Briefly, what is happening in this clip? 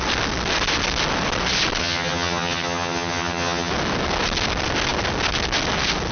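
Go-kart engine running continuously at racing speed, heard from on board the kart, loud and steady, with wind buffeting the microphone.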